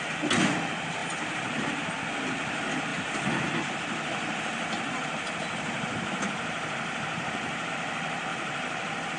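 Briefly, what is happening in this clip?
A tracked excavator's diesel engine running steadily under load as it climbs onto a flatbed truck.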